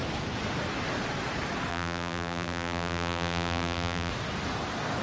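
Surf breaking and churning over the shore, a steady rush of waves and foaming water.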